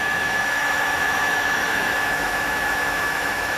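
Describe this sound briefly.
Electric heat gun running steadily, its fan blowing hot air onto black plastic bumper trim to melt-glaze the faded surface back to a shine.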